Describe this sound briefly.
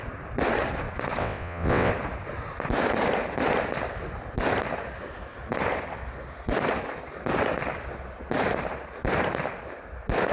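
Superior Fireworks 'Eksplosion' consumer cake, 36 shots from 20 mm tubes, firing shot after shot.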